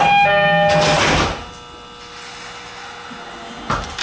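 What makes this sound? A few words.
train doors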